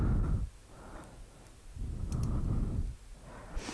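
A man sighing close to the microphone, twice: a short breath out at the start and a longer one about one and a half seconds in.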